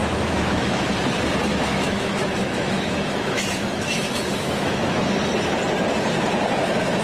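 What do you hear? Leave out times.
Freight train of loaded CSX covered hopper cars rolling past close by, a steady loud rumble of wheels on rail with a low hum.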